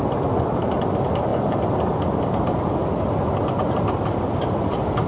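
Forest ambience: a steady low rushing noise with scattered short, high-pitched ticks and chips, some coming in small quick runs.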